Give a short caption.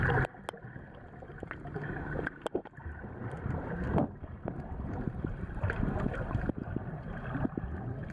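Muffled underwater noise as heard by a submerged camera: water rushing and gurgling past as it moves, swelling and falling.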